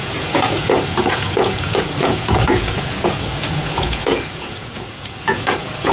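Sliced onions sizzling in hot oil in a stainless steel pot, stirred with a utensil that scrapes and knocks against the pot in irregular clicks. The onions are just starting to turn pink.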